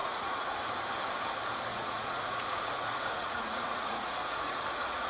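Steady hiss of rushing water at an even level, with no distinct events.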